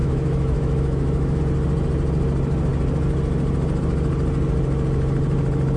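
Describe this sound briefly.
Robinson R44 helicopter's engine and rotors running steadily, heard from inside the cabin as it hover-taxis low over the ramp. A constant deep hum with a higher steady tone above it.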